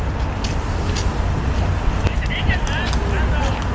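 Outdoor crowd ambience: indistinct voices of people talking in the background over a steady low rumble, with a few brief high-pitched sounds around the middle.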